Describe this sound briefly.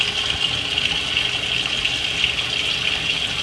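Tap water running steadily from a faucet into a stainless steel sink.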